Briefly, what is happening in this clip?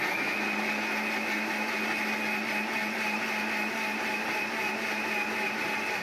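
Electric mixer grinder running.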